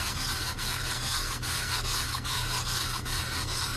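Wind-up clockwork gearbox of a Zoids Bear Fighter model kit running as the figure walks upright: a steady whirring rasp of plastic gears with regular clicks from the walking mechanism.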